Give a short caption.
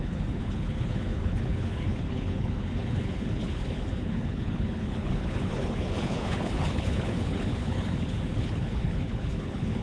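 Wind buffeting the microphone and small waves washing against rock boulders, with a faint steady hum underneath.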